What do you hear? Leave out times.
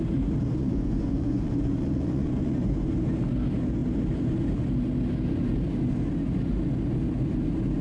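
Cabin noise inside a Boeing 737-700 during descent: a steady low rumble of the CFM56 engines and airflow over the fuselage, heard from a window seat by the wing.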